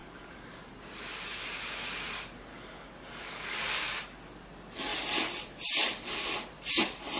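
A person blowing twice on hot instant ramen noodles held up on chopsticks, each a breathy hiss lasting about a second. From about two-thirds of the way through come a series of short, louder slurps as the noodles are sucked in.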